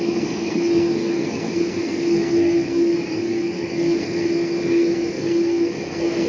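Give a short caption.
Jet airliner engines running at idle power as the aircraft taxi on the apron: a steady, loud whine over a rushing noise.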